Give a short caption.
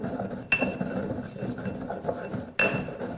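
Stone pestle pounding and grinding dried arbol peppers and coarse salt in a stone mortar: about seven sharp knocks at uneven intervals, each with a short ringing tone, with gritty crunching and scraping between them.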